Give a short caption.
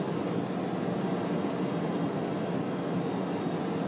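Steady cabin noise inside a Boeing 767 cockpit on final approach: an even low rush of airflow and engines that does not change, with a faint high steady tone above it.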